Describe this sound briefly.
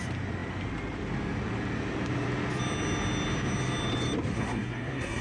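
Diesel engine of a HOWO dump truck heard from inside the cab, running steadily in third-low gear on a dirt road.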